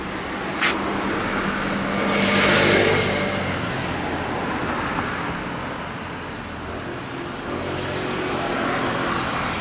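Honda VTR250's 90-degree V-twin idling steadily through a WR'S aftermarket silencer. A sharp click comes about half a second in, and a vehicle passes on the road, loudest about two and a half seconds in.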